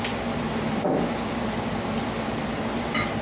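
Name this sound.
cookware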